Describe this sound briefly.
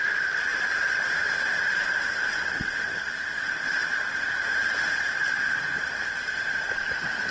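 Water rushing and splashing around an inflatable tube riding down a wild-river water slide, steady throughout.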